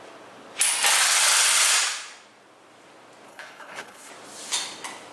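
ZIPPTORK cordless impact wrench hammering on a flange bolt for just over a second, then stopping as it reaches its set torque. A few light knocks follow.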